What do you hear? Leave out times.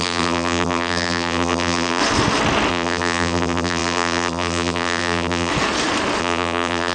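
Steady noise of a bicycle ride: the tyres rolling over paving stones, with wind on the microphone.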